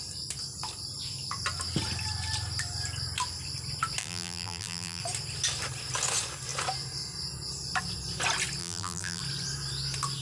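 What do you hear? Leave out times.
Small splashes, drips and clicks of water in a metal basin as leafy stems are picked over and rinsed by hand, over a steady high insect trill.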